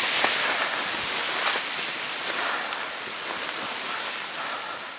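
Blizzard wind blowing snow: a strong, steady rushing hiss that fades down over the last couple of seconds.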